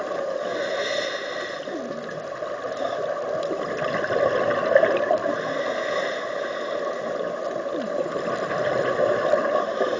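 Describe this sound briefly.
Underwater sound picked up through a camera housing.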